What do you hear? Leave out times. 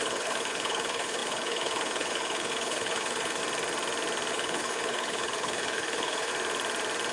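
Steady, unchanging mechanical running noise: an even hiss with several steady tones through it.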